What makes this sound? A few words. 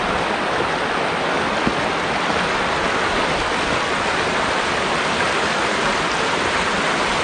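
stream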